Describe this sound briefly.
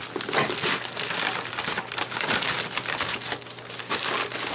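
Plastic courier mailer bag crinkling and rustling as it is handled, after a quieter stretch of rustling in foam packing peanuts.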